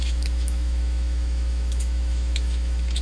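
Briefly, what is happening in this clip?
Computer keyboard typing.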